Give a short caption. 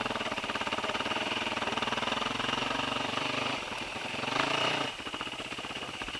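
Dirt bike engine running.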